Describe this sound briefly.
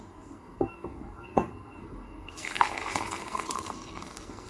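A few light clicks.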